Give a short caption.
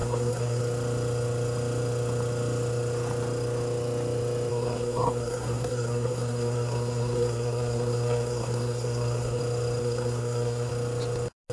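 Frigidaire Meter-Miser refrigerator compressor running with a steady low hum on a test refrigerant charge, cooling normally with its current settled at about 1 amp.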